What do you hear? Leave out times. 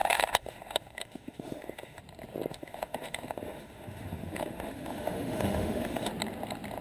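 Fur rubbing and brushing over a GoPro housing strapped loosely to a running dog, with many knocks and scrapes as the camera jostles on its mount.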